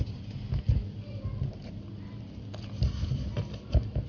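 A bare hand mixing thick ground rice-and-urad-dal batter in a steel bowl, giving irregular soft wet squelches and thuds.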